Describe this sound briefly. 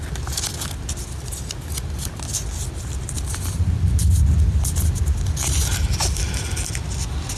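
Clear plastic stamp protector being handled as a stamp is worked into it: faint rustles with scattered crisp clicks.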